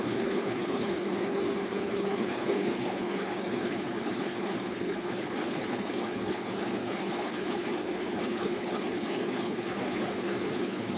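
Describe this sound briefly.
Laser cutter running while it cuts half-inch birch.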